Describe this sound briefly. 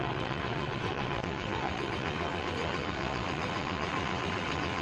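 Cabin sound of an Ashok Leyland MSRTC bus: the diesel engine running, with voices in the background.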